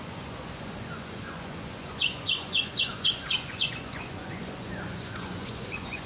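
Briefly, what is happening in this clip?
Woodland ambience: a steady high-pitched insect drone with scattered short bird chirps and calls.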